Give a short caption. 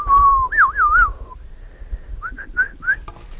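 A person whistling to call a dog back.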